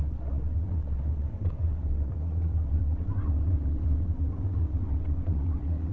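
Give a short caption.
A motorboat engine running steadily at low speed, a continuous low hum with a steady higher drone over it.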